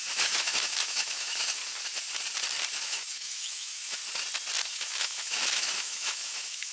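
Outdoor background hiss with scattered sharp clicks and crackles; the loudest click comes about five seconds in.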